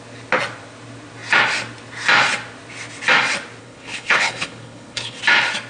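Chef's knife slicing a bell pepper into strips on a bamboo cutting board: about six faint, separate cuts, roughly one a second, each a short crunch through the pepper ending on the wooden board.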